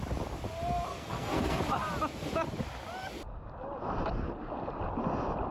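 Shorebreak waves crashing onto the beach, with people's voices heard over the surf. A little under three and a half seconds in it cuts to water sloshing right around a camera held in the surf, with wind buffeting the microphone.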